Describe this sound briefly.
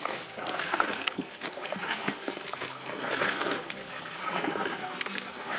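Kayak paddle strokes: the paddle blades dipping and pulling through the creek water, splashing and dripping in a steady rhythm.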